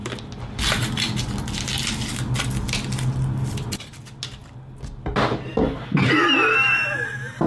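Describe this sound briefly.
Wrapper of a sugar-free Reese's miniature peanut butter cup crinkling and tearing as it is unwrapped by hand.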